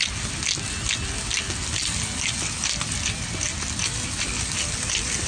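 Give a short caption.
Beef steaks frying in a frying pan over a wood fire.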